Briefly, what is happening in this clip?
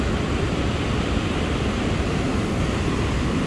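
Steady rush of river water spilling over a low-head dam and churning below it.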